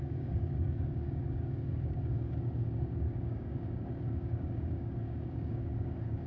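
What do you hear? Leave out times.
Steady low rumble of tyres and engine heard from inside a moving car.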